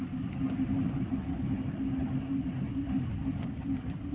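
Bus running downhill, heard from inside the cabin: a steady low engine and road rumble with a few faint light rattles.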